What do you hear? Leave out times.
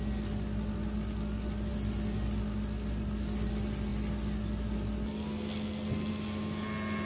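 Slot car tire truer's small electric motor running steadily, spinning front tires against sandpaper to true them.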